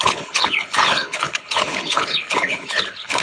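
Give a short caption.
A cow being milked by hand.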